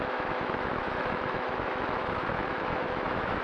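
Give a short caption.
Onboard-camera sound of an FPV drone in flight: a loud, even rush of wind and propeller noise with a faint steady motor hum.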